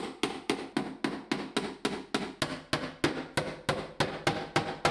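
Hammer driving the nails of a wooden carpet gripper strip into a wooden stair: a fast, even run of strikes, about four a second.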